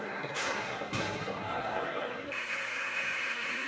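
Rink game-clock buzzer sounding one steady, unbroken electric buzz from a little past halfway, marking the end of the period. Earlier, two sharp knocks of sticks or puck on the rink, with crowd chatter.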